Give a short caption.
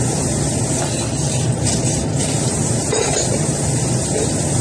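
Kitchen clatter.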